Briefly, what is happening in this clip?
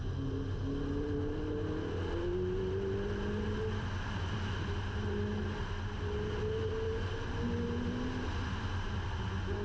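Supercharged Honda CRX engine working hard on an autocross run: its note climbs under throttle, falls back as the driver lifts for the turns, and climbs again several times, over a steady low road and exhaust rumble.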